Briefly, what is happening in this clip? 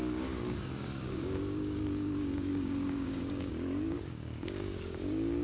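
Pit bike engine running and revving under way off-road, its pitch rising and falling as the throttle opens and eases off.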